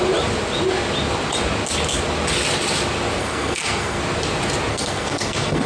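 Scattered light clicks and taps of graham crackers being laid in an aluminium foil tray and a metal spoon being handled over it, with the sharpest tap about three and a half seconds in.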